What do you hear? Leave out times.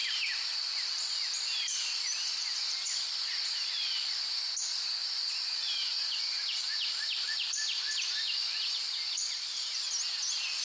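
Outdoor nature ambience: a steady, high insect drone, with birds repeatedly giving short, rapid trills.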